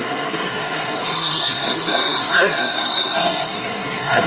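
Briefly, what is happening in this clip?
Voices shouting and calling across a large hall during a wrestling bout.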